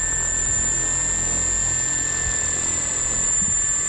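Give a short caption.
Brushless electric motor of a giant-scale RC biplane spinning its propeller on the ground at a steady speed. A constant high whine sits over the whoosh of the prop.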